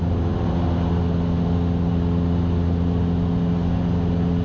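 Cessna 172S's Lycoming four-cylinder engine and two-blade propeller droning loud and steady in flight, heard from inside the cabin.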